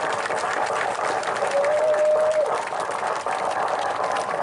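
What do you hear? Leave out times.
A crowd of guests applauding, the dense clapping of many hands continuing throughout.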